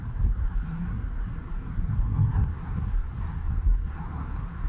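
A car driving along a town street, heard from inside the cabin: a steady low rumble of road and engine noise.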